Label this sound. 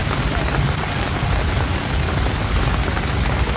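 rain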